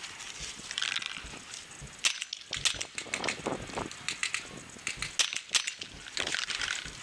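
Paintball markers firing: several sharp single pops scattered through, the loudest pair close together around the middle.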